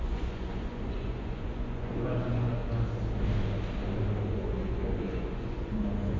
Museum Ambience
Recorded to iPhone using Sennheiser Ambeo Smart Headset (binaural mic).
Recorded at the Museum of Modern Art (MOMA) in NYC on April 21, 2021. Quiet ambience of interior art gallery on a day with light attendance. Some small background chatter throughout.
atmosphere, general-noise, background-sound, soundscape, museum, interior, ambiance, field-recording, ambience, background, ambient